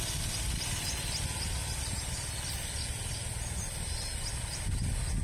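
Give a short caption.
Outdoor water ambience at a canal: steady trickling, rushing water.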